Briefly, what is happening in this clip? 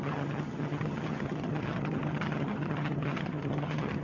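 Steady wind noise on the microphone of a moving motorcycle, with engine and tyre noise on a wet road underneath.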